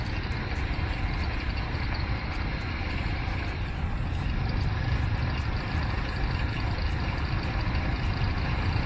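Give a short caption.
Jawa motorcycle riding along a highway: a steady rush of wind on the microphone over engine and road noise, slowly getting louder.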